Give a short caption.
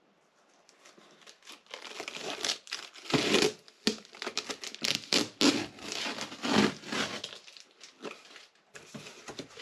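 A box and its packaging being opened by hand.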